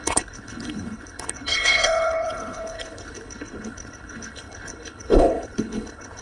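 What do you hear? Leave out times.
A person eating rice with their fingers from a clay plate: quiet chewing and the fingers working the food.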